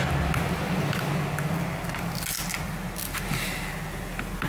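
Scattered sharp clicks and crackles as a pry tool works the cracked glass-and-display panel of a Samsung Galaxy Tab A 10.1 loose from its adhesive, with a quick cluster of clicks a little past the middle.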